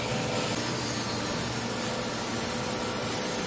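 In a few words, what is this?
machinery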